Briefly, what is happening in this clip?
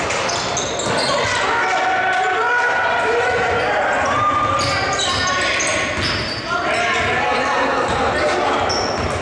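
Basketball game sound in a school gym: the ball bouncing on the hardwood floor, with players, coaches and spectators talking and shouting throughout, all echoing in the large hall.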